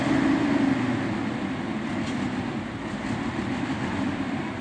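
Mobile crane's diesel engine running hard under load while lifting a loaded container, swelling in the first second then holding steady.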